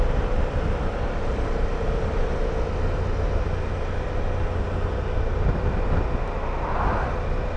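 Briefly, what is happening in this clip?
Motorcycle riding at a steady speed.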